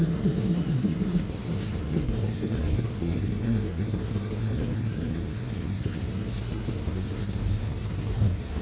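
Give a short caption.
Crickets chirping in a steady, fast-pulsing high trill.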